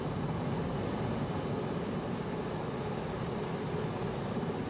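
Military transport helicopter descending to land, its rotor and turbines running steadily, with a thin high turbine whine above the rotor noise.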